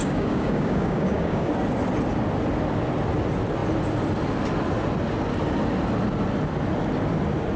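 Passenger carriages of a locomotive-hauled V/Line train rolling past as the train departs: a steady rumble of steel wheels on rail with a few faint clicks.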